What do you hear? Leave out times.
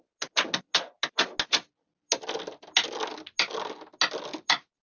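Small neodymium magnetic balls clicking together as strips of them are snapped onto a slab of balls.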